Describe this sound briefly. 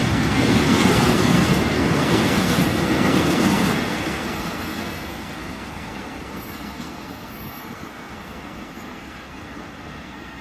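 Freight train of intermodal wagons carrying swap-body trailers running through the station close by, wheels clattering over the rails.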